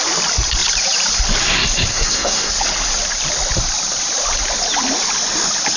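Irregular knocks, bumps and rubbing from handling a fishing rod, spinning reel and a small channel catfish in a plastic kayak, some of them hits against the body-worn camera, over a steady hiss.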